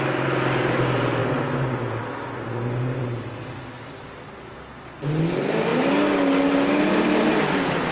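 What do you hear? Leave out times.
Ford Mustang V8 with an aftermarket exhaust accelerating hard away.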